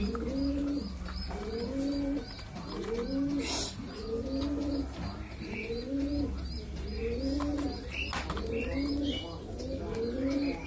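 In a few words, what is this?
bird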